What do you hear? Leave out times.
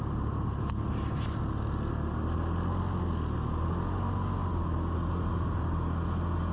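Can-Am Outlander XMR 1000R ATV's V-twin engine running steadily under way at cruising speed.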